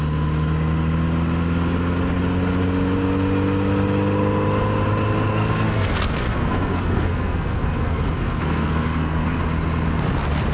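Kawasaki Z900RS inline-four engine pulling in gear, its note rising slowly as the bike gathers speed. About six seconds in the note breaks off, then settles back to a steady hum with wind rush over the microphone.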